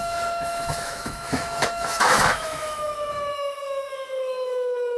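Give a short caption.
Civil-defence style warning siren holding a steady wail.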